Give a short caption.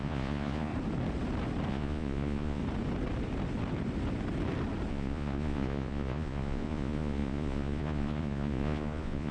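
Vehicle driving at speed: a steady rush of wind buffeting the microphone over road and engine noise.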